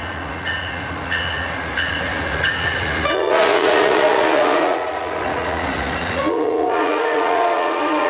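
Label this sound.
train horn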